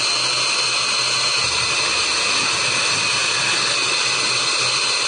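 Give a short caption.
Hot air rework gun of a JCD 8898 soldering station blowing a steady hiss of air with a faint high whine, heating a surface-mount chip to melt its solder.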